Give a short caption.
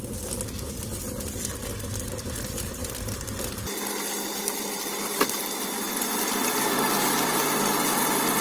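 Beef steak sizzling in oil in a frying pan, with scattered crackles and a steady hum underneath.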